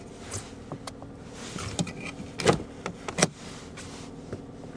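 2003 Mercedes-Benz E320's 3.2-litre V6 idling as a steady low hum, heard from inside the cabin, with a few sharp clicks and knocks; the loudest two come just past the middle.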